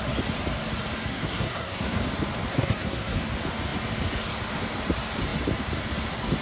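High-pressure water spraying inside an empty trailer box during an interior wash: a steady hiss, with water splashing and running off the rear of the trailer.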